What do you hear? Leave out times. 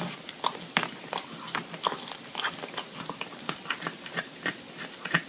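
Domestic cat chewing a baby rabbit carcass.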